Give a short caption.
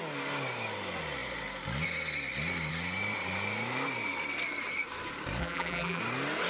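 Engine of a modified off-road 4x4 revving up and down again and again as it churns through mud.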